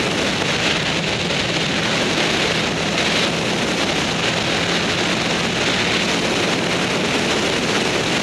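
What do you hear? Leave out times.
Rally car engine accelerating hard from a standing start.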